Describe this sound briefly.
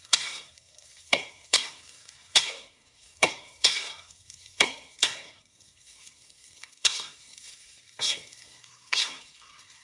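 Metal spatula scraping and striking against a steel wok while fried rice is stir-fried over a low sizzle.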